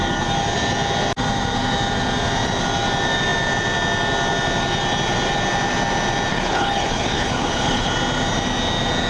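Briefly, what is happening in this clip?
Boeing CH-47 Chinook tandem-rotor, twin-turbine helicopter in flight, heard from inside its cargo cabin: loud, steady engine and rotor noise with several constant whining tones over a low rumble.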